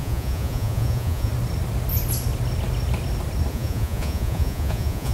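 Outdoor ambience: a faint high insect ticking about three times a second over a steady low rumble. A single short, high, falling chirp from a small bird comes about halfway through, and a few faint clicks come near the end.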